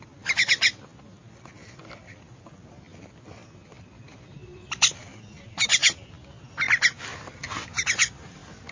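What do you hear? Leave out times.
Young myna giving harsh, squawking begging calls while being hand-fed insects.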